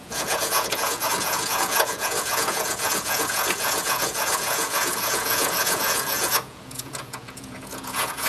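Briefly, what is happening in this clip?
Wire brush scrubbing corrosion off a car battery cable terminal.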